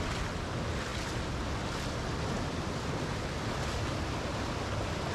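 Creek water rushing and splashing over rocks and boulders close to the microphone: a steady, loud rush, swelling slightly now and then.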